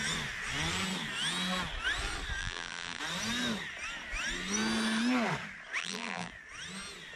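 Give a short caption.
An Edge 540 RC aerobatic plane's electric motor and propeller whining overhead, the pitch swooping up and down again and again as the throttle is opened and closed.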